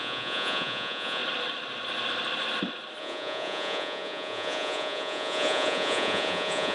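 Radio-controlled Liebherr 634 track loader model, its electric drive and gears whining steadily with several held tones. About two and a half seconds in there is a short knock, the pitch shifts, and a new steady tone joins.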